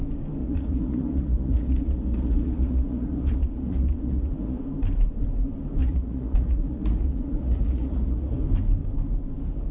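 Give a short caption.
A car driving at steady speed, heard from inside the cabin: a constant low rumble of road and engine noise with a steady hum, and scattered faint small clicks and rattles.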